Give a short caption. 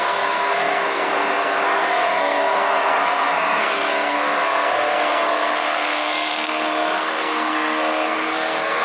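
Open-rail mini rod pulling tractor's supercharged engine running hard under load as it drags the weight-transfer sled, a loud, steady blare that holds its pitch with small dips.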